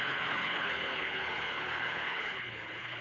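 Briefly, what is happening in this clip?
Can-Am Commander 800 side-by-side's V-twin engine running under throttle while driving over dirt, with wind and tyre noise from inside the open cab.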